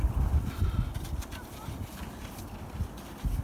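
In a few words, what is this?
children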